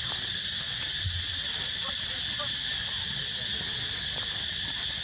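Steady insect chorus, a high even buzz that does not let up, with a few faint short squeaks over it now and then.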